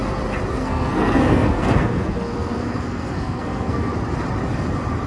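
Caterpillar 992G wheel loader's diesel engine running hard while it dumps a bucket of earth into a dump truck, with the pour of material swelling loudest about a second or two in.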